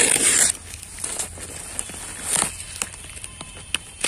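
Utility knife cutting through the packing tape of a cardboard parcel: a scratchy cut in the first second, then a few sharp crackles of tape and cardboard.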